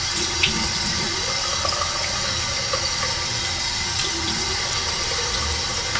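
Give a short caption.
Cold water running steadily from a bathroom tap into a sink, with small splashes and drips as the face is rinsed after a wet shave.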